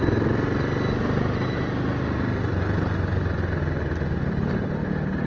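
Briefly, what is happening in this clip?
Small motorcycle engine running under way, with wind rushing over the microphone.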